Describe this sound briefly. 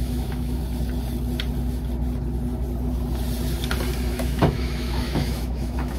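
Steady low electrical-sounding hum with a few faint clicks and taps.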